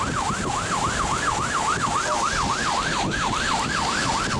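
Emergency vehicle siren in a rapid yelp, its pitch sweeping up and down about three times a second, over a steady rushing noise.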